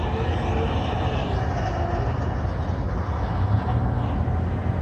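Steady low vehicle rumble at a railroad grade crossing as a freight train moves off, with a few faint short tones in the first second or two.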